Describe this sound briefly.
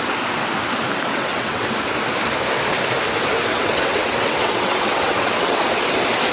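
Small mountain stream rushing over rocks in a little cascade.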